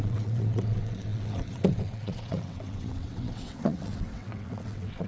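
A shovel knocking and scraping in mud mortar a few times, about every two seconds, over a steady low engine hum.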